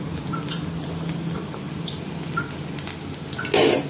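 Cabbage manchurian balls deep-frying in hot oil in a kadhai: a steady crackling sizzle with scattered small pops. About three and a half seconds in there is one loud metallic clatter of the slotted spoon against the pan.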